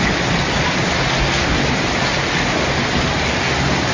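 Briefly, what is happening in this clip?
Steady heavy rain falling, an even hiss throughout.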